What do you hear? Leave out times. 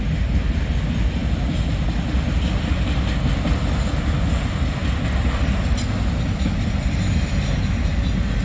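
Freight train cars rolling past on the rails: a steady low rumble with a few faint wheel clicks scattered through it.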